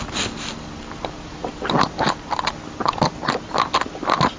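Mouth sucking on a plastic pipe fitted to the inlet of a Renault 4 distributor's vacuum advance unit, testing it: a faint low hum for about the first second, then a string of short clicks and smacks from about two seconds in. The new unit holds the vacuum and works.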